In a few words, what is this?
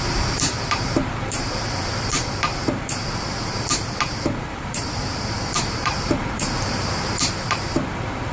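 micro welder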